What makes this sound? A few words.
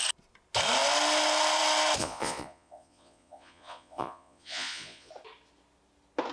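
coffee grinder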